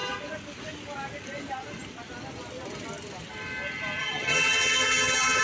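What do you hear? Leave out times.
A vehicle horn honking in street traffic: fainter short honks early on.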